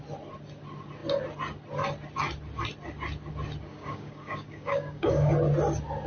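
Wooden spatula scraping and stirring a thickening milk and custard mixture in a pan: faint repeated scrapes and taps with a few soft bubbling plops, and a longer, louder scrape about five and a half seconds in.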